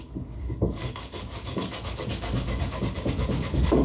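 Damp cloth rubbed back and forth over a glued wooden board, wiping off excess glue in quick, even strokes. A louder knock comes near the end.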